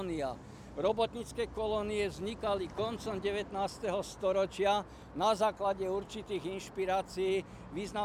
Unedited recording of a talk about local neighbourhood.